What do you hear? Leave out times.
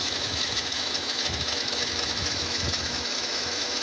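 Electric mixer grinder with a stainless-steel jar grinding Oreo biscuits to powder.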